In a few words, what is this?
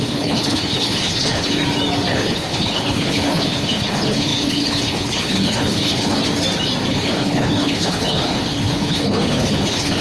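hill myna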